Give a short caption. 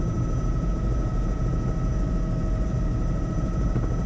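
Helicopter in flight: a steady, loud rotor chop with a constant high whine over it.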